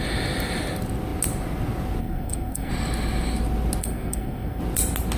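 Small metal clicks and ticks of steel tweezers against the parts of a FAB 2000 cylinder lock being taken apart: a few sharp ticks scattered through, the loudest about four and a half seconds in.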